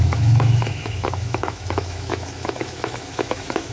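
A spoon stirring curd and ground spices in a plastic bowl, with quick, irregular clicks and scrapes of the spoon against the bowl. A low rumble is loudest in the first second and then fades.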